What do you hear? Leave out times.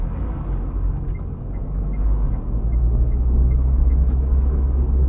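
Car engine and road rumble heard from inside the cabin while driving in city traffic, a deep low rumble that swells and eases with speed.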